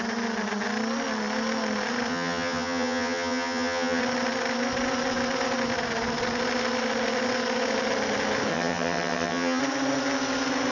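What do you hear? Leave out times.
6-inch FPV drone's brushless motors and propellers whining steadily, heard through the onboard camera.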